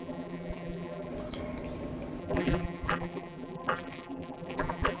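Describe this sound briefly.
Eating with bare hands: squishy chewing and fingers pressing rice and picking at fried tilapia, with scattered small clicks.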